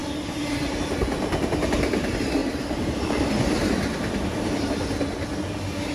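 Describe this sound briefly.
Freight train of autorack cars rolling past at close range: a steady rumble and rattle of wheels on the rails, with a steady low hum and many brief high-pitched wheel squeals.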